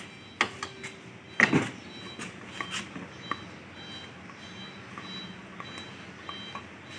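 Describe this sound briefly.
Irregular clicks, taps and knocks of hand tools and hard plastic body panels being worked on as a scooter's front fairing is unscrewed and taken apart.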